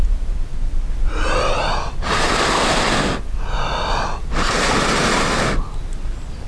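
A person blowing twice into a smouldering tinder bundle of dry grass and jute twine in a bushbox stove, each long blow after a quick in-breath: coaxing a cramp ball fungus ember to burst into flame.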